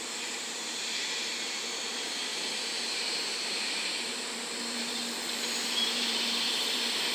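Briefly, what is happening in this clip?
JR West 700 Series RailStar Shinkansen train moving slowly along the station platform: a steady hiss that grows a little louder.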